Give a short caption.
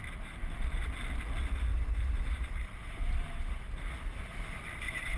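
Snowboard sliding and carving down packed groomed snow, its base and edges hissing and scraping.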